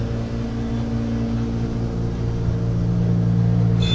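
Steady low hum inside a moving Otis Gen2 traction elevator car on its way up, with a faint higher tone running alongside that fades out a little past halfway.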